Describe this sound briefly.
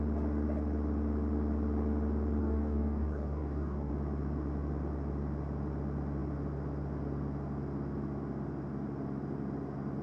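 Van's RV-7A's piston engine and propeller running steadily in flight, heard from inside the cockpit as a loud, even drone.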